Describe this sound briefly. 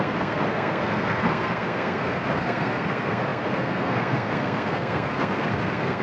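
Cumbre Vieja volcano erupting: a steady, unbroken roar from the vent as the ash column pours out of the cone.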